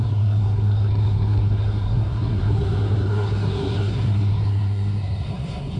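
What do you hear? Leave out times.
Two WDG4 diesel locomotives, each with an EMD 16-cylinder two-stroke engine, working under load as they accelerate the train.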